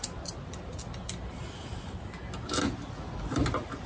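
Small metal hardware being handled: faint ticks, then three sharper clicks and clinks in the second half, the loudest a little past the middle.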